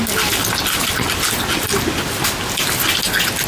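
Eating sounds close to the microphone: fingers mixing and squeezing chicken biryani rice on a banana leaf, with chewing and mouth smacks, as irregular soft clicks several times a second.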